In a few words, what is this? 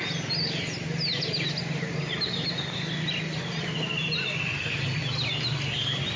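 bird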